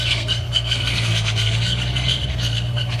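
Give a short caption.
Steady outdoor background with a low hum and a high hiss.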